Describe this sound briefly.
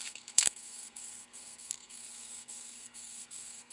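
Rust-Oleum Appliance Epoxy aerosol spray can spraying paint, first in short hissing bursts.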